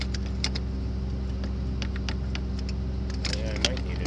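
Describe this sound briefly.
Steel gathering chain of a corn head clinking and rattling as it is pulled and handled by hand, in scattered sharp metallic clicks. A steady engine hum runs underneath.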